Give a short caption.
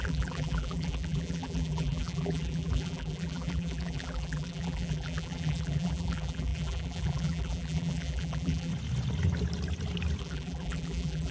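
Steady trickling, burbling water, a continuous murmur dotted with many small splashes.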